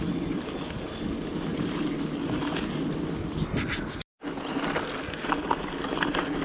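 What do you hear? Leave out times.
Mountain bike riding on a rough, stony dirt track: a steady rumble of tyres and rattling bike mixed with wind on the camera microphone, with a few sharp knocks from the bike over stones.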